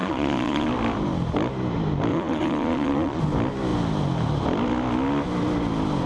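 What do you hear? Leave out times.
Motocross dirt bike engine revving up and dropping back again and again as the rider accelerates, shifts and rolls off around the track, heard from the rider's helmet.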